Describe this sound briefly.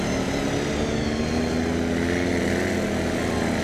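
CFMoto 500A ATV's single-cylinder engine running under way, its pitch rising and falling as the throttle is worked over rough ground. Wind rumbles on the microphone.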